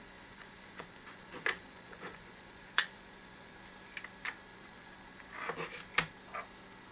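Small plastic clicks and taps from the parts of a Hama USB laser mouse being handled and fitted together during reassembly. The clicks are irregular and scattered, with a sharp one about two and a half seconds in and a cluster of clicks around six seconds.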